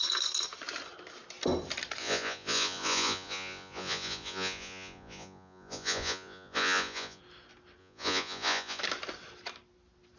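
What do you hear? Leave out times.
Plastic ration packets being handled and rustled.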